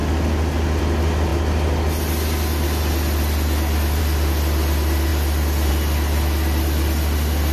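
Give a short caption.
Large vertical band sawmill running with a steady low hum.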